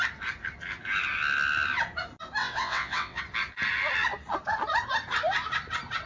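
Shrill, drawn-out screeching cry about half a second in, then shorter high cries, over a run of rapid clicks.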